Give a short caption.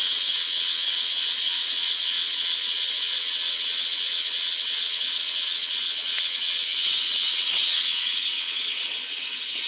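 Black Label BMX rear hub freewheeling as the wheel spins: its pawls ratchet so fast that the clicks run together into a loud, even buzz.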